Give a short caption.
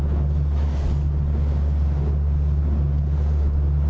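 Suzuki 70 hp outboard running a small boat at speed.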